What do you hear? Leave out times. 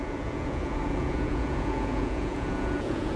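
Steady low rumble at the stern of a container ship under way: the propeller and main engine drone mixed with the rushing of the churning wake.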